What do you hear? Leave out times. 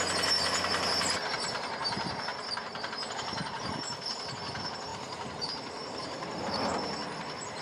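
Caterpillar crawler tractor's diesel engine running steadily as it pulls a disc harrow.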